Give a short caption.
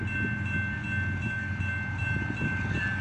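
Grade-crossing warning bell ringing steadily.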